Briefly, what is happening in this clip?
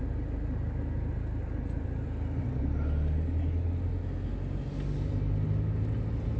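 Car engine and road rumble heard from inside the cabin while driving slowly.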